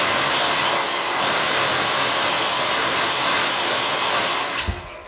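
Handheld hair dryer blowing steadily on hair, switched off about four and a half seconds in, followed by a few short knocks.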